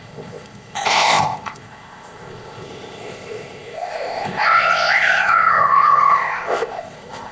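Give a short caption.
A person gagging while flossing the tongue far back.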